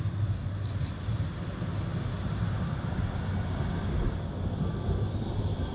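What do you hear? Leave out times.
Tram rolling past close by.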